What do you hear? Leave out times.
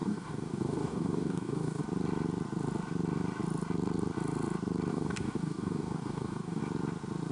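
An orange-and-white domestic cat purring steadily, very close to the microphone.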